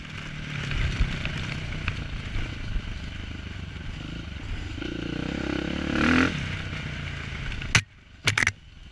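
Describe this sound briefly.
Enduro dirt bike engine recorded from the rider's helmet, revving hard and easing off again and again as it is ridden over rough ground, with a few sudden throttle cuts.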